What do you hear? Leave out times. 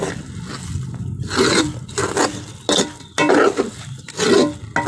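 A spoon scraping and stirring a crumbly walithalapa mixture of rice flour, sugar and coconut around a metal pan.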